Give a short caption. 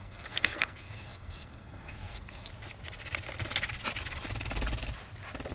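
Flat paintbrush dragging thick black water-based block printing ink across heavy paper in uneven streaks: a run of faint, scratchy brushing strokes.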